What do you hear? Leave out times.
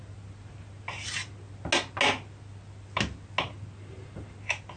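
Knife tapping and clicking against a stainless steel tray while splitting strands of string cheese: a scattering of sharp clicks.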